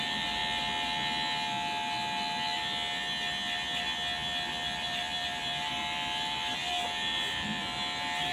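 Electric hair clippers running with a steady buzz, cutting hair over a comb.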